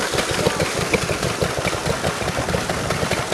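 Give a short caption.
Vintage single-cylinder stationary engines running, with a quick, even beat of firing strokes.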